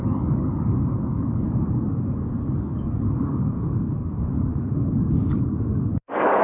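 Low, steady rumble of the Thunderbirds' and Blue Angels' jets flying over. It cuts off abruptly about five and a half seconds in, and a louder rushing noise follows.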